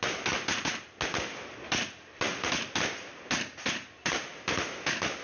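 A 150-shot 'Takeshi Castle' firework cake firing in rapid succession: about three shells a second go up and burst in sharp bangs, each fading quickly before the next.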